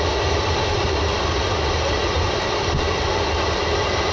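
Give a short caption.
8 kW diesel air heater running on its test start.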